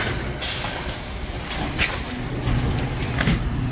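Diesel locomotive of a Metra commuter train running steadily while the train stands at the platform, a low rumble that grows a little louder about two and a half seconds in. Several short, sharp hisses of air sound over it.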